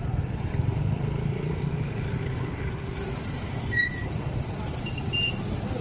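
Street traffic: motor vehicles running with a steady low rumble, and a few brief high-pitched tones, the clearest about three and a half seconds in.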